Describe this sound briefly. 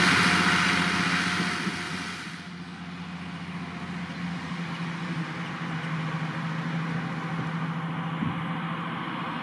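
Diesel engine of a Vredo VT3306 slurry applicator running steadily under load as it pulls a 20500Z tank trailer and injector across the field.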